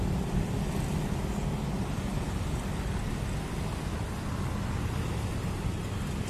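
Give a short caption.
Road traffic noise.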